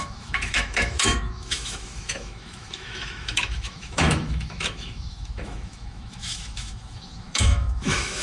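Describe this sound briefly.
Metal clinks, clicks and scrapes of a long screwdriver worked against a car's front brake caliper, levering a part into place. The clicks come irregularly.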